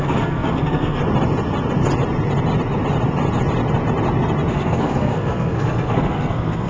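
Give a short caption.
Steady road noise inside a car's cabin cruising at highway speed: an even, unbroken hum of tyres and engine.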